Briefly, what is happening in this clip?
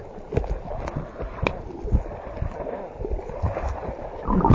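Seawater sloshing and gurgling against a camera held at the surface, with many small clicks and pops.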